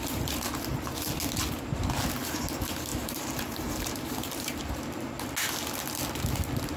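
Gold foil wafer wrapper crinkling as it is handled, with scattered light crackles and one sharper crackle about five seconds in.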